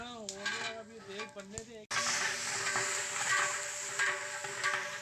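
Onions frying and sizzling in hot oil inside a large cooking cauldron over a wood fire, stirred with a long-handled ladle. The sizzling starts abruptly about one and a half seconds in; before that, a wavering voice is heard.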